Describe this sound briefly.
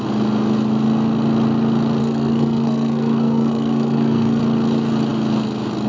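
Scag Giant Vac leaf vacuum running steadily on its 18 hp Briggs & Stratton Vanguard engine, sucking up leaves through its 10-inch hose. The engine note dips briefly a few times.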